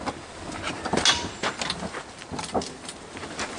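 Scattered light clicks and rattles of a vehicle rooftop tent's latches and hardware being handled as the tent is opened, with one sharp metallic click about a second in.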